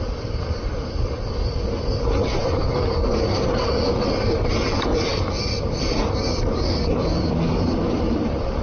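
Bicycle rolling downhill on rough asphalt: tyre rumble and wind on the handlebar microphone, with a faint steady whine. A run of short high-pitched pulses comes in the middle, where the sound is loudest.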